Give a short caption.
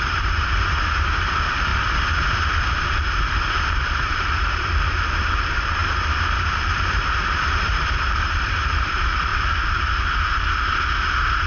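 Motorcycle cruising at a steady speed, heard as constant wind rush and rumble on a bike-mounted camera's microphone mixed with the engine's steady drone. The sound stays even, with no shifts or revving.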